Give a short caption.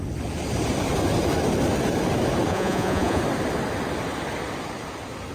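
Sea waves surging and washing back.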